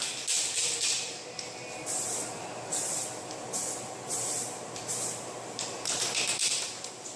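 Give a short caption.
Aerosol spray can of etch primer hissing in many short bursts.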